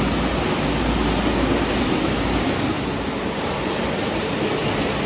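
Lionel O gauge steam locomotive and its cars running on three-rail tubular track: a steady rolling noise of the electric motor and metal wheels on the rails.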